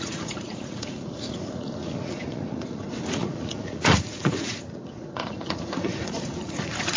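Water dripping and sloshing beside a small fishing boat over the steady low hum of its engine, with one sharp knock about four seconds in and a couple of lighter knocks just after.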